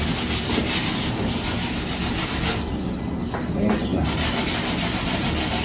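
Wood being sanded by hand with a sanding block, rubbed back and forth over a short wooden block in quick repeated strokes. The strokes pause briefly a little past halfway, with a light knock, then resume.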